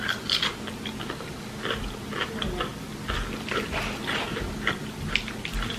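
A mouthful of cucumber being chewed close to the microphone: irregular crunching and wet mouth clicks.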